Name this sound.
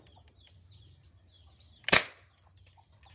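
air rifle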